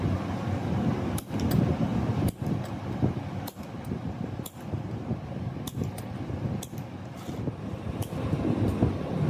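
Metal snips clicking shut about once a second while cutting the lead terminal posts of a lead-acid battery, over a steady low rumble.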